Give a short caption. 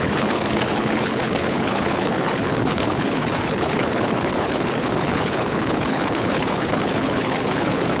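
Can-Am Spyder three-wheeled motorcycle's engine running steadily at road speed, under a loud, steady rush of wind over the microphone.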